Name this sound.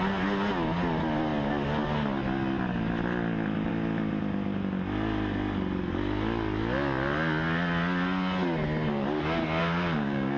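dirt bike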